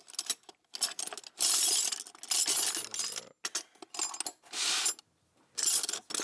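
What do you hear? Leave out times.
Loose hand tools (sockets, combination wrenches, screwdrivers and hex keys) clinking and clattering against each other in a tub as a hand rummages through them, in repeated bursts with short pauses between.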